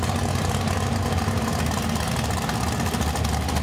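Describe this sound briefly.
Drag-race car engines running loudly at the starting line.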